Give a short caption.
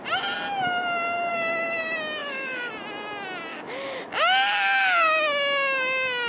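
A child's high-pitched voice letting out two long wails, each sliding slowly down in pitch.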